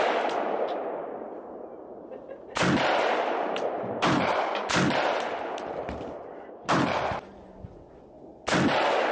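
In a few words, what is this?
rifle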